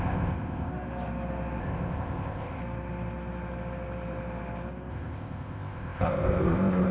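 An Åkerman H7Mc wheel excavator's Volvo TD61ACE diesel engine running steadily with a steady drone. About two-thirds of the way through, it suddenly becomes louder and closer, as heard from inside the excavator's cab.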